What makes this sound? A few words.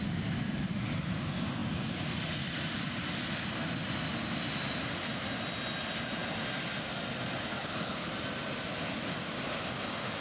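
jet airliner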